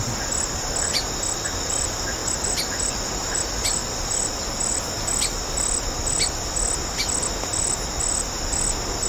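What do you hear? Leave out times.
Steady high-pitched insect chorus, a continuous shrill trilling.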